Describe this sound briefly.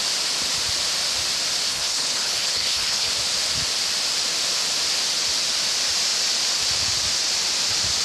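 Tall waterfall plunging onto rock: a loud, steady rush of falling water with a strong high hiss, and soft low rumbles now and then.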